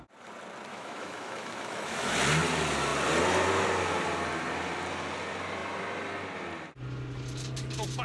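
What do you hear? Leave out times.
Mercedes G-Wagen 240GD's diesel engine heard from inside the cab while driving, revving up and falling back through the gears.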